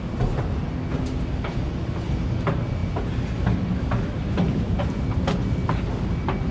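Footsteps climbing steel stair treads, a sharp knock about every half second, over a steady low rumble.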